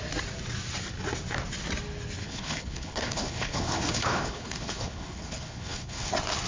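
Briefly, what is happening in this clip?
Paper and plastic rustling and crinkling, with light clicks and taps of plastic Easter eggs being handled and opened, coming as irregular short rustles and clicks.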